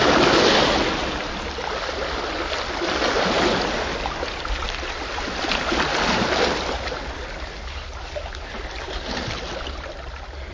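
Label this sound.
waves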